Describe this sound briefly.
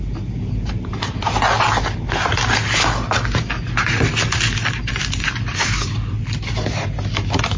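Product packaging being opened by hand.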